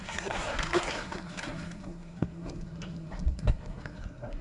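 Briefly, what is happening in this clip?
Small fishing boat on the water: a steady low hum with water slapping at the hull and a few sharp knocks against the boat.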